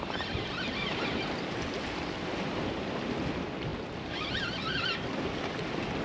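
Wind buffeting the microphone in a steady rush, with two short, high, warbling pitched sounds, one near the start and one about four seconds in.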